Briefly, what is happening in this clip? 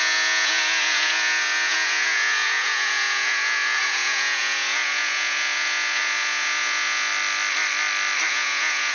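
Loader tractor engine running with a steady, high-pitched whine.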